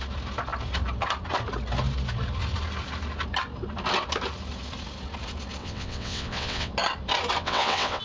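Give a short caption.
Stainless-steel dishes and vessels being scrubbed by hand with a soapy scrubber in a crowded sink: scouring rubs and repeated metallic clinks and clatters as the utensils knock together, over the steady splash of a running tap.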